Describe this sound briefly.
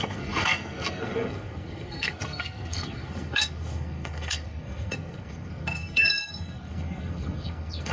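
Steel pry bar clanking against the steel track chain links and idler wheel of a Komatsu excavator's undercarriage, as the thrown track is levered back onto the front idler. It makes a series of irregular metallic clanks, several ringing briefly.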